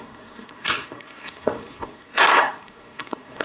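A few sharp, irregular taps and knocks of sneakers on a tiled floor, with one short scuff partway through. Near the end an even outdoor background hiss comes in.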